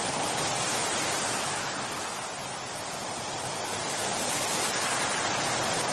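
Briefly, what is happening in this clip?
Fast-flowing floodwater rushing as a steady, dense wash of noise.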